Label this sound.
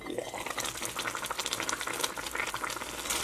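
boiling water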